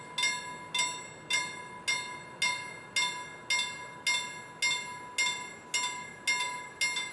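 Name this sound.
level crossing bell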